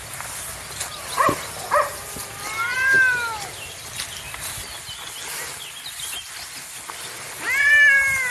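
Domestic cats meowing: two short mews about one and a half seconds in, then a meow that rises and falls in pitch, and a louder, longer one near the end.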